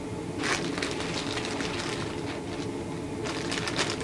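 Clear plastic bags holding plastic model-kit parts crinkling as they are handled, in two spells of crackling, the first starting under a second in and the second about three and a half seconds in. A steady low hum runs underneath.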